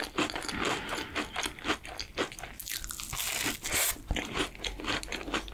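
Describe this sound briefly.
Close-miked chewing of chocolate cookie choux, the crisp cookie crust crunching in the mouth.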